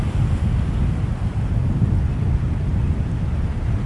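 Wind blowing on the microphone: a steady low noise with no distinct events.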